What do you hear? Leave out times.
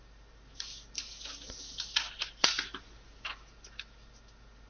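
A sheet of origami paper rustling and crackling as it is folded and creased by hand. The sounds come in short scattered rustles and sharp crackles, with quiet stretches between.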